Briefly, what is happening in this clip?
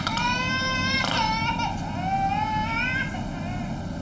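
A baby crying in a series of wavering wails.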